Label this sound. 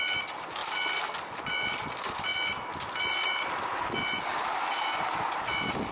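level crossing alarm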